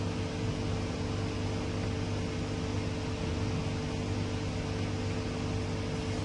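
Steady background hum with hiss, a few low tones held unchanged throughout.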